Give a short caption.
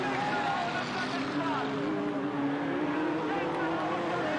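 A pack of midget race cars' engines running at racing speed, their pitches rising and falling as the cars go through the turns and down the straights.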